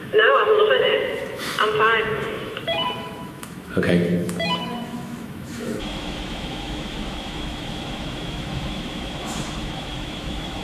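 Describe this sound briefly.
Handheld two-way radio squawking: a thin, garbled voice comes over the walkie-talkie in a few short bursts.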